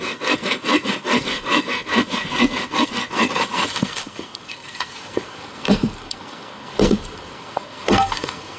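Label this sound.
saw and hatchet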